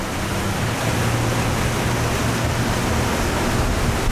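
A 34-foot Yellowfin center-console boat running on open water: a loud, steady rush of wind and water with a low, even engine drone underneath.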